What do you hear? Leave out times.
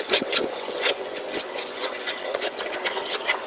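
Trowel scraping and patting wet cement mortar in quick repeated strokes while a concrete sink counter is being smoothed.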